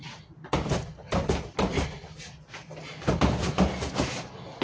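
Punches and strikes landing on a freestanding punching bag: a string of irregular thuds, some in quick clusters of two or three.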